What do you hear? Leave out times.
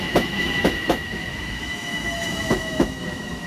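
Metro-North commuter train passing close by, its wheels clicking sharply and irregularly over rail joints.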